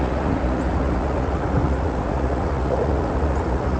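Steady low rumble of a freight train rolling along at a distance.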